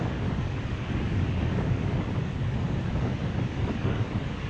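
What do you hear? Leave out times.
Surf breaking and washing up the beach, with wind buffeting the microphone as a steady low rumble.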